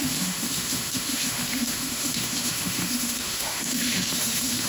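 Kitchen faucet running steadily into a stainless steel sink, the stream pouring over a wet bundle of hair as the shampoo is rinsed out. About four seconds in, the splashing gets louder as a hand squeezes the hair under the stream.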